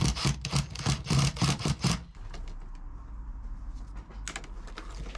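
Cordless drill driving a screw to fix a fuel pump bracket to a carpeted van panel: a quick run of sharp clacks, about four a second, for about two seconds. Then a few light clicks of handling.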